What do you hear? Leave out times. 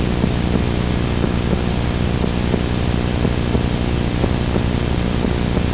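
Steady electrical hum and hiss with faint ticks, and no game sound over it: noise from an old videotape transfer.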